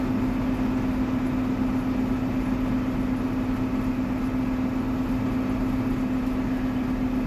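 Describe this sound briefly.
John Deere 4430 tractor's six-cylinder turbo diesel running at road speed, heard from inside the cab.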